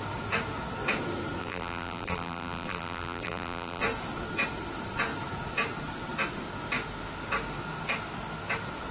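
A faint, regular ticking, a little under two ticks a second, over a faint steady high hum.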